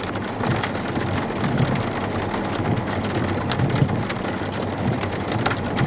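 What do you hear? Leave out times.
Heavy thunderstorm rain on a vehicle: a steady rushing hiss over a low rumble.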